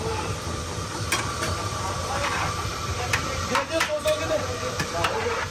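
Biryani being scooped by hand from a large metal cooking pot into plastic takeaway bags: plastic rustling with a scatter of sharp clicks and knocks against the pot, over a steady background hum and chatter.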